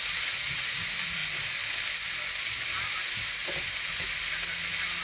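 Diced vegetables (eggplant, zucchini, pepper, carrot and onion) sizzling steadily in oil in a frying pan as they are stirred with a wooden spatula.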